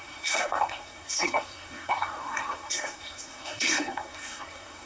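A utensil knocking and clinking against a small metal kadai as puris frying in hot oil are turned over: a handful of sharp separate knocks, the loudest nearly four seconds in.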